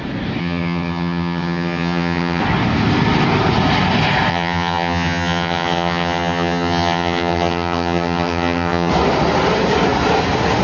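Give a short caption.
Jet airliners on final approach: a Boeing 737-900ER's turbofan engines roar as it passes.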